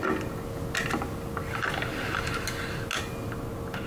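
Thru-axle being worked loose and slid out of a RockShox Lyrik fork's front dropouts to free the wheel: a string of sharp clicks and small metal ticks, with a quick cluster of clatter near the end.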